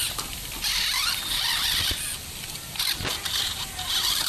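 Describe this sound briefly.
Toy RC monster truck's small electric motors and gears whirring in repeated short bursts of throttle as it drives through soft dirt.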